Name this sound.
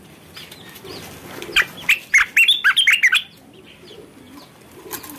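bulbul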